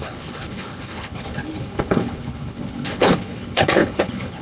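A few short, sharp knocks and taps of fishing gear being handled on a bamboo raft: a rod and landing net set down against the bamboo. They come singly about two and three seconds in, then a quick pair, then a louder one near the end.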